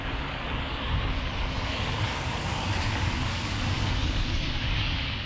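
Jet airliner passing by with its engines running: a low rumble under a rushing hiss that swells to its loudest about three seconds in, then fades.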